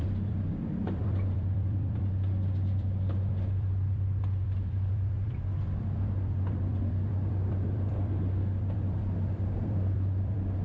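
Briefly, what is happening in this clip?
Steady low hum of a narrow-gauge mountain train's diesel engine heard from the driver's cab, with faint clicks from the running gear.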